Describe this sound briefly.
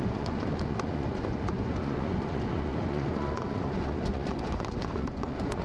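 Ski-Doo 500cc snowmobile running at speed, heard from on board: a dense, steady rumble of engine and track, with wind buffeting the microphone and scattered sharp clicks and knocks.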